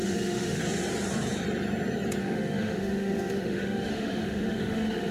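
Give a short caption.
Steady low machine hum of even loudness.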